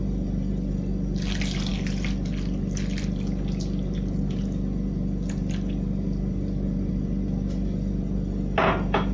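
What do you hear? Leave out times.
A metal spoon ladling sauce from a glass cup over stuffed vegetables in a grill pan: scattered sharp clinks of spoon on glass and pan, two louder than the rest, with brief pouring and dripping sounds over a steady low hum.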